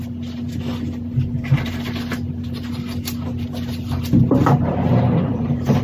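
Paper towel being handled and crumpled, rustling softly, with a few sharper crinkles and knocks about four and a half seconds in, over a steady low hum.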